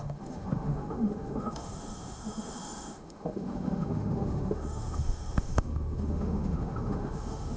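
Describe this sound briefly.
Underwater sound of scuba diving: regulator breathing.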